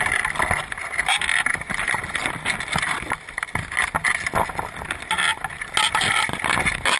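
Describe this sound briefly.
Crabs' legs and shells clicking and scraping against an underwater camera housing and the wire mesh of a crab trap: dense, irregular ticks and knocks.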